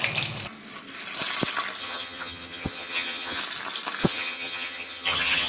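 Pempek dough logs sizzling in hot oil in a stainless steel wok as they are lowered in one after another; a steady frying hiss, loudest near the start.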